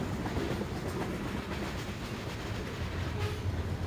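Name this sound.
freight train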